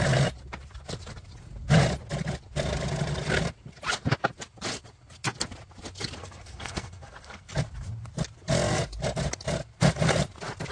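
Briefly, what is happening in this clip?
Industrial sewing machine stitching a vinyl car seat cover back together in short, irregular runs, with the scrape and rustle of the bulky cover being pushed and turned across the machine table.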